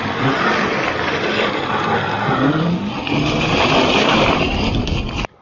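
Electric dirt bike riding through mud and water: a steady rush of churning and splashing that cuts off abruptly near the end.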